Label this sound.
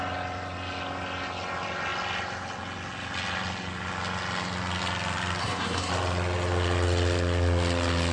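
light aircraft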